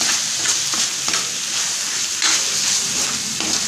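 Pork and shrimp paste sizzling in a metal wok as it is stirred. A spatula scrapes and knocks against the pan every second or so over the steady frying hiss: the sautéing stage before the vegetables go in.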